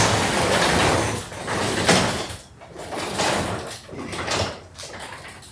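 Sectional garage door running on its opener, a steady mechanical rumble with a low hum that fades out about a second in. After that come a few scattered light footsteps on the coated concrete floor.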